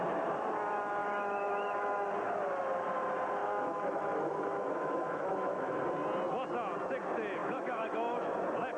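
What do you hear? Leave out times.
An echoing voice over a stadium's loudspeakers, with some long held tones, over steady crowd noise.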